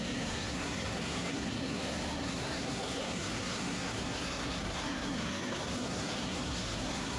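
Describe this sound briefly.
Heavy construction machinery's diesel engine running steadily with a constant drone, under the chatter of many voices.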